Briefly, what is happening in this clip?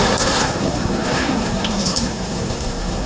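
Water dripping faintly into a glass bowl as salted, rinsed courgette sticks are squeezed by hand to press their water out.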